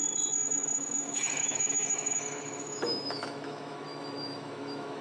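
Nagano Electric Railway 1000 series 'Yukemuri' electric train (ex-Odakyu 10000 series Romancecar) pulling into a station and slowing to a stop, with a high steady squeal from the wheels and brakes over a low hum. A short burst of hiss comes about one and a half seconds in, and a sharp click about three seconds in, after which the squeal drops to a lower pitch.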